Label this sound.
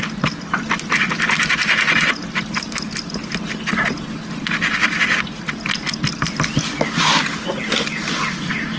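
stirring stick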